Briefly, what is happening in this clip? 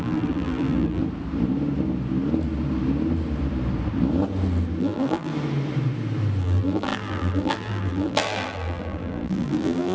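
Turbocharged 1.8-litre four-cylinder of a modified Skoda Octavia vRS Mk1, with a hybrid turbo and aftermarket exhaust, being revved repeatedly while stationary in a concrete underpass.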